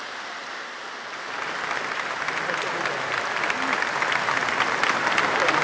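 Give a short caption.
Large audience applauding.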